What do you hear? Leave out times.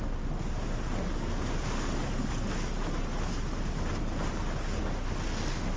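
Wind buffeting the microphone on the deck of the icebreaker Aurora, over the steady low rumble of the ship under way and rushing water along its hull.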